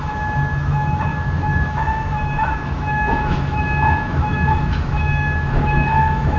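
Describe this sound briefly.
Steam locomotive C58 363 of the Paleo Express, with its train, rumbling steadily as it rolls slowly away into the depot. A steady, pulsing high tone sounds over the rumble throughout, with a few light knocks.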